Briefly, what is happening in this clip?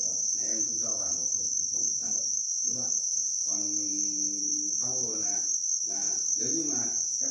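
Dense chorus of farmed black crickets calling, a steady high-pitched trill that never breaks.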